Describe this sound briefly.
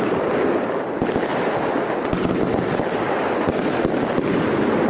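New Year's Eve fireworks crackling and popping densely, many small bangs overlapping without a break.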